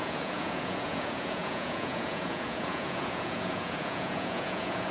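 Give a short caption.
Large milling machine running, a steady, even hiss and hum that doesn't change.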